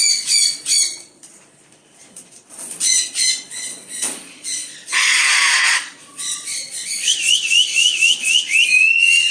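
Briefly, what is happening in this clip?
Parrots calling.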